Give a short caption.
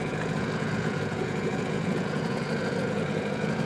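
1986 Johnson 15 hp two-stroke outboard running at idle close by, steady. After two abrupt cuts it is heard more faintly and from farther off, a steady hum with a clear tone.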